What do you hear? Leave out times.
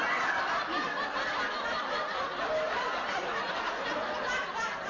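Many people laughing and chuckling at once: a dense, steady crowd laughter of the kind used as a comedy laugh track.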